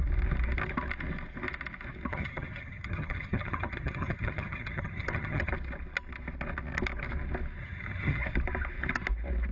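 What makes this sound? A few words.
wind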